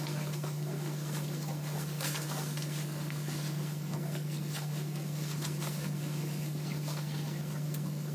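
Boat's outboard motor idling, a steady low hum, with a few faint clicks over it.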